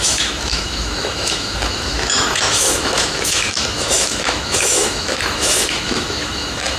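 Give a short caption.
Eating sounds: irregular crunching and biting with small mouth clicks.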